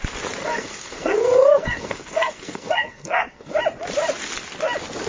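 Hunting dogs barking in quick repeated barks, with one longer rising-then-falling bay about a second in: the dogs are baying quarry they have brought to bay, here a lesser anteater.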